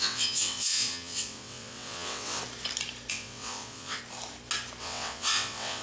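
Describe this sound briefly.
Scattered clicks, ticks and short scrapes of a metal hand tool and gloved hands working the skin of a mule deer cape as its ears, lips and nose are turned.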